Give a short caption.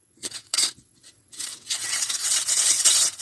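Foil wrappers on chocolate coins crinkling and tearing as they are peeled and crumpled by hand, in irregular bursts with short pauses between. Now and then the foil-wrapped coins clink against a clear plastic tub.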